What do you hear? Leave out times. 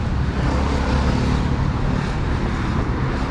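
City road traffic running steadily beside the sidewalk.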